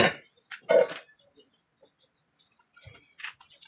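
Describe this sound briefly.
Scattered clinks and knocks of steel plate, grinder and small parts being handled and fitted together.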